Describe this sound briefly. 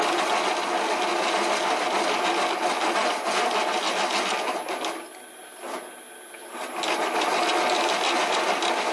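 Drill press running at low speed while a step drill bit (unibit) cuts through a metal bracket held in a vise, enlarging its hole to bolt size.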